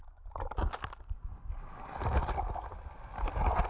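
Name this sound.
water splash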